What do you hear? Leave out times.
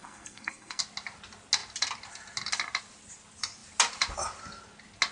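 Small irregular clicks and rustles of stiff electrical wires being handled, lined up and joined at a ceiling junction box.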